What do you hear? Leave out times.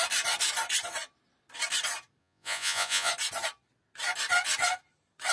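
Hand file rasping across the steel teeth of a hand saw clamped in a saw vise, sharpening the teeth.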